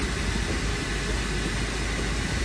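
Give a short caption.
Honda Element's 2.4-litre four-cylinder engine idling steadily.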